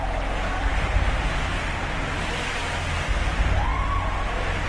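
Water in a cruise ship's indoor swimming pool sloshing and surging as the ship rolls in heavy seas, over a deep steady rumble. A short wavering tone rises and falls about four seconds in.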